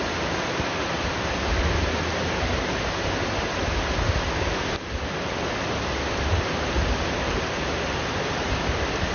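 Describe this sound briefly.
Heavy rain falling steadily on dense forest foliage, a continuous even hiss.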